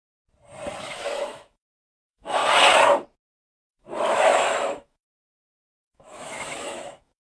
sliding glass on wood
Glass slidind on a wooden table.
move, sliding